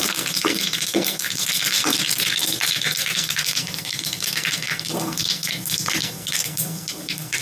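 Panch phoron seeds and two dried red chillies sizzling and crackling in hot oil in an aluminium kadhai, with sharp pops and a slotted spatula stirring now and then. The crackle is thickest at first and thins out over the last few seconds.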